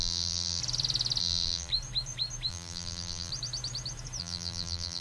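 Canary singing: rapid trills of high repeated notes, broken about one and a half seconds in by a few quick downward-sweeping notes, then fast trills again, over a steady low hum.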